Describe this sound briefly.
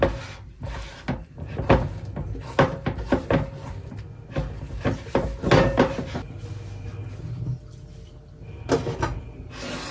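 Chopsticks clicking and scraping against a ceramic bowl as flour and water are stirred together.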